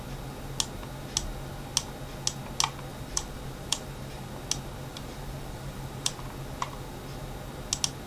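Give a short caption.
Computer mouse and keyboard clicking: a couple of dozen sharp, irregularly spaced clicks while shift-clicking to select mesh vertices, over a steady low hum.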